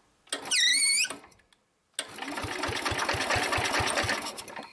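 The garden tractor's electric starter cranking the engine at a steady chug of about seven strokes a second, for a little over two seconds, without it catching, and fading near the end: the jump starter powering it is running low. Before that, about half a second in, a brief high-pitched squeal.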